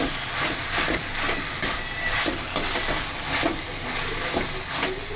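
Sliced onions and tomatoes sizzling as they fry in oil in a stainless steel kadai, while a slotted steel spatula stirs them, scraping and clinking against the pan at irregular intervals.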